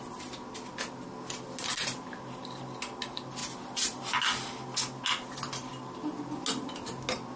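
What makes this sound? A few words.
metal parts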